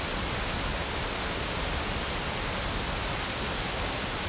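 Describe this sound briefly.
Waterfall: water pouring over a stone ledge and splashing onto the rocks below, a steady even rush with a lot of hiss in it.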